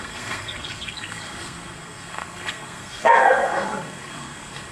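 A single loud animal call a little past halfway, lasting under a second and falling in pitch, with faint bird chirps earlier.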